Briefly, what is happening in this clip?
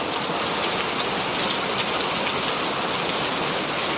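Steady rain falling: a dense, even hiss of many fine drops, unchanging throughout.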